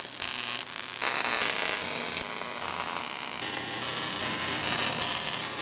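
Welding arc sizzling and crackling on sheet-steel body panel seams, laid down in short stretches that start and stop every second or so.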